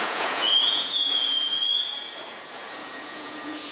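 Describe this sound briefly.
A 1980s Bombardier R-62A subway train running into a station, its wheels and running gear giving a loud, steady rail rumble.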